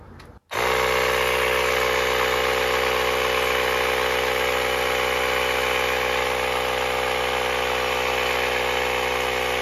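Handheld electric tire inflator's small compressor starts about half a second in and runs steadily, pumping air into an e-bike's fat rear tire toward a 27.5 psi setting.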